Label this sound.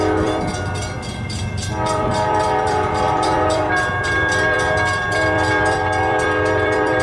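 train horn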